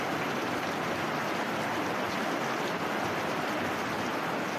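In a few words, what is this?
rain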